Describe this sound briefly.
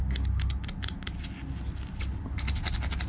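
Small metallic clicks and clinks of hand tools at work.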